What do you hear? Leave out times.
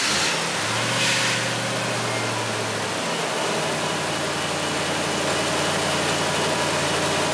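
Car engine being started.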